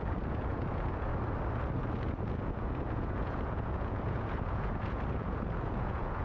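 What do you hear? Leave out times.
Wind buffeting the microphone: a loud, steady rushing and rumbling noise.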